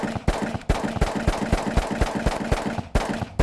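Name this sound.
rifle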